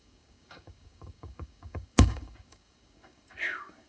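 Die-cast zinc-alloy model airplane fuselage, brittle from zinc rot, cracking under finger pressure: a run of small crackles, then one sharp snap about two seconds in as it breaks apart.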